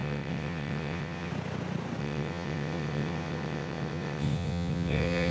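Dirt bike engines running at idle, a steady low drone under wind and surf noise, growing louder about three and a half seconds in. Near the end a person's voice calls out in a long, wavering cry.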